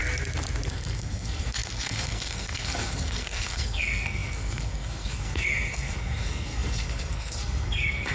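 Macaque footsteps crunching and rustling on dry fallen leaves, with a sharper crackle about one and a half seconds in. A short high call that falls in pitch sounds four times.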